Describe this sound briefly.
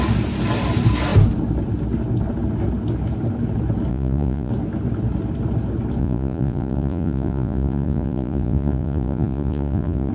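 Steady low rumble of a lidded stainless-steel pot of soup heating toward a boil on a glass-top electric stove.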